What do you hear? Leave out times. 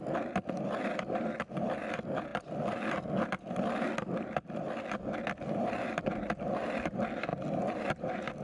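Skateboard wheels rolling on rough asphalt while the rider tic-tacs (zigzags without pushing).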